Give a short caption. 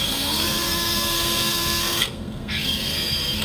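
Surgical power drill overdrilling over a guide wire into bone.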